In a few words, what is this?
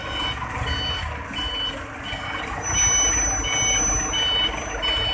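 motor grader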